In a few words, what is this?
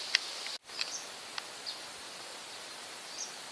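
train horn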